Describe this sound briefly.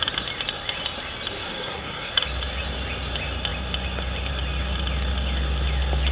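Outdoor field ambience with small birds chirping and calling.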